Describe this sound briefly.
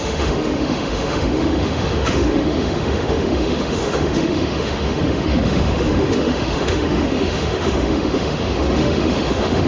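Empty ethanol tank cars of a CN freight train rolling past, a steady rumble with the clickety-clack of wheels over the rail joints.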